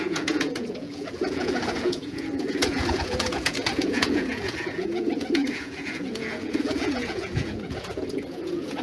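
Domestic pigeons cooing, many overlapping coos that run without a break, with scattered sharp clicks, a cluster of them near the end.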